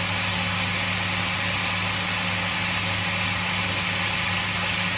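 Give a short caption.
Flank steak sizzling in a hot grill pan, a steady even hiss, over a constant low hum.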